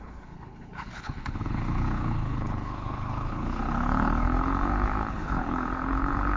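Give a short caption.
Motorcycle engine pulling away and accelerating.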